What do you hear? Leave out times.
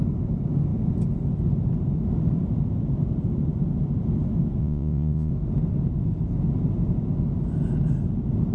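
Steady low rumble inside a jet airliner's cabin at cruise: Rolls-Royce turbofan engines and airflow over the fuselage, unchanging throughout.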